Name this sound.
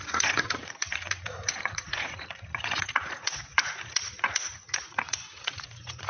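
rooster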